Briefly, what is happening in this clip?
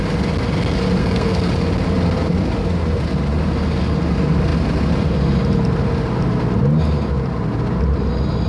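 Dodge Stealth twin-turbo 3.0-litre V6 accelerating, heard from inside the cabin.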